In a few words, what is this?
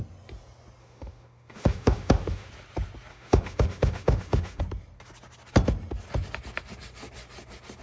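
shoe brush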